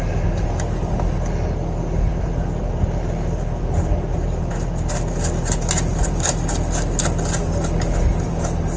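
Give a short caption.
A steady low hum in the background.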